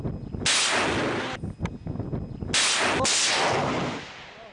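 Towed multiple rocket launcher firing: two launches about two seconds apart, each a sudden blast followed by a rushing hiss that fades away over about a second.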